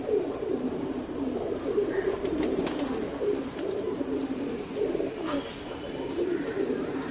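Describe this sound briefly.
Domestic pigeons cooing, a steady run of low overlapping coos with no break.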